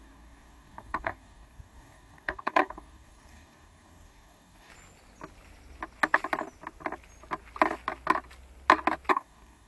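Footsteps on dry leaf litter and twigs on a woodland path: short crackles in irregular clusters, a few early on and thicker from about six seconds in.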